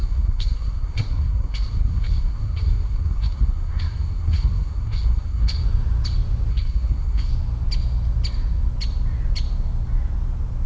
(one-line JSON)
{"title": "Šturmovci, Slovenia - bird's solo", "date": "2012-11-15 14:47:00", "description": "bird is singing on top of aspen tree and suddenly stops", "latitude": "46.38", "longitude": "15.93", "altitude": "213", "timezone": "Europe/Ljubljana"}